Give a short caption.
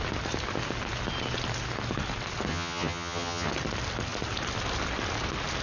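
Steady rain falling, with many individual drops tapping sharply and close by.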